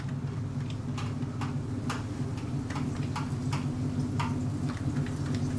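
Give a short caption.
Commercial kitchen sounds: a steady low hum under repeated clatter of dishes, pots and utensils.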